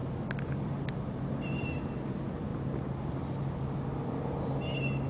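An animal calling twice: short high cries about two seconds in and again near the end, over a steady low hum.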